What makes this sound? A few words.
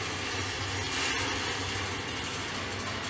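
marble run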